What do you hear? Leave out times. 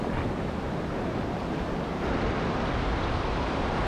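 Ocean surf breaking and washing up a beach.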